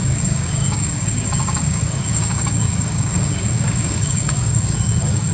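Steady high-pitched insect drone, one unbroken tone, over a low steady rumble, with a few faint ticks.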